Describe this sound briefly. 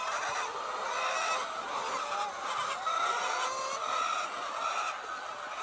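A flock of laying hens calling and clucking together, many overlapping calls at once.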